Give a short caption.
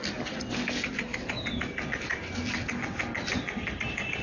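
Saint Bernard puppies scrambling on concrete: a fast, constant patter of claw clicks.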